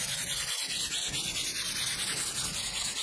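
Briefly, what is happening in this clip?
Hand sanding: 220-grit sandpaper on a sanding block rubbing back and forth over polyurethane primer on a Volkswagen Amarok tailgate, a steady scratchy hiss.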